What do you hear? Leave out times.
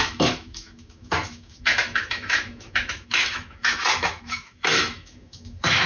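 Clear plastic lash cases being handled, slid and snapped shut and set down on a desk: irregular clicks and taps, with a few louder knocks.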